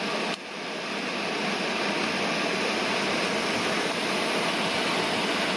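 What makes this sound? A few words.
waterfall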